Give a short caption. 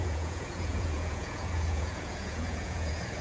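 Diesel multiple unit moving slowly along the platform.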